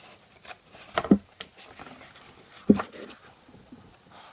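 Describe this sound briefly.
Pages of a paperback book being flipped through by hand: soft paper rustling.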